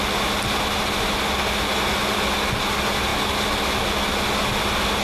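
Steady hissing background noise with a constant low hum, like a fan running near the microphone, with a couple of faint clicks.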